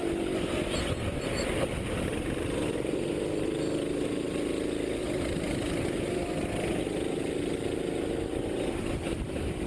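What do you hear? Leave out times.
Racing kart engine heard from onboard under load, its note climbing on the straights and dropping back each time the driver lifts for a corner, several times over, with a steady rush of noise beneath it.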